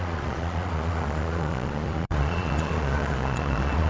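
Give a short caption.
Busy street traffic.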